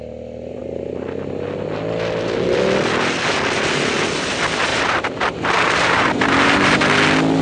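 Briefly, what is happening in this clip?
Onboard motorcycle engine revving up and down through a series of corners.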